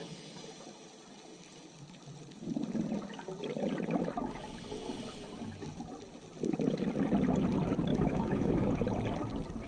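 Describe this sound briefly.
Scuba diver breathing through a regulator underwater: a short hiss on each inhale.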